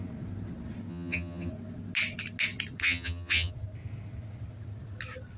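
Disposable lighter struck four times in quick succession, short sharp clicks about half a second apart, until the flame catches; a fainter click comes before and after.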